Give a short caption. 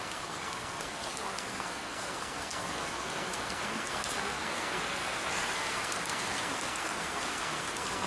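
Steady rain.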